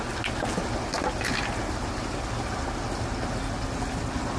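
A few light clicks and taps in the first second and a half as a bait cup and fishing tackle are handled while a worm is put on the hook, then only a steady faint background hiss.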